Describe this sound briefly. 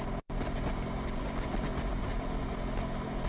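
Honda VT250F's V-twin engine running as the motorcycle is ridden, heard from on the bike.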